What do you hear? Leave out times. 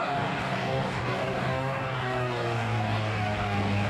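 A race car engine running steadily at low revs, with the chatter of a crowd of spectators over it.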